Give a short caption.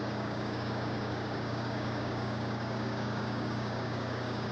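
Wood-Mizer LT15 bandsaw sawmill running steadily, its gas engine under load as the band blade saws lengthwise through a pine log, over a steady high sawing hiss.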